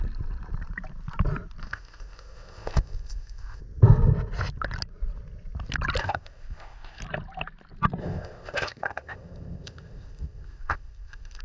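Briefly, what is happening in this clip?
Water splashing and gurgling around a swimmer moving through the water, with irregular sharp clicks and knocks and several louder surges of splashing.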